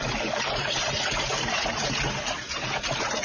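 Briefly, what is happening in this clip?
Tap water running into a plastic basin of mallow leaves while hands swish and rub the leaves in the water.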